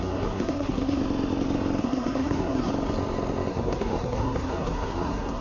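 KTM 300 two-stroke dirt bike engine running steadily, with no change in throttle.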